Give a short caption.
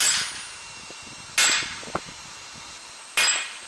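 Sledgehammer blows on a red-hot steel greatsword blade on a round steel-block anvil.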